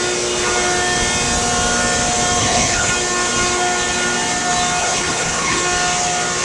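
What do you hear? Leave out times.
Newman M68 wood planer and its trim-saw line running: a loud, steady machine whine made of several pitched tones that drop in and out, over a constant hiss.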